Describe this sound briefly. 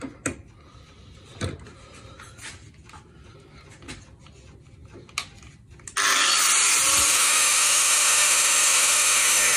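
Handheld power grinder cutting into the aluminium arms of a bicycle crank spider, the metal held in a vise.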